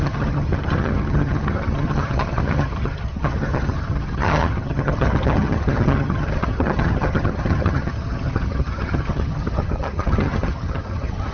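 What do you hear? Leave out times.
Santa Cruz Bullit electric mountain bike ridden over a wet, slick dirt trail: a steady rush of tyre and wind noise on the camera microphone, with frequent rattles and knocks from the bike over rough ground.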